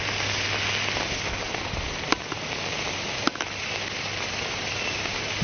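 Canned chicken and its juices sizzling and hissing steadily under freshly poured molten aluminum, with two sharp cracks, about two and a half and three and a half seconds in.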